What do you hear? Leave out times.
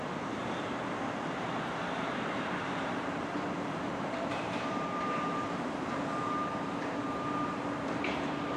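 Steady outdoor rumble of distant construction machinery and traffic.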